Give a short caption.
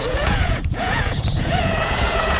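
Losi Night Crawler RC rock crawler's electric motor and drivetrain whining as the truck crawls over rocks.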